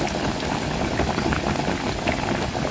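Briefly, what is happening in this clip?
Battered banana fritters deep-frying in plenty of hot oil in a pan: a steady bubbling sizzle, dotted throughout with small crackles and pops.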